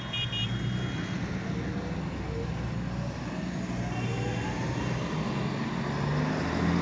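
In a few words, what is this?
tractor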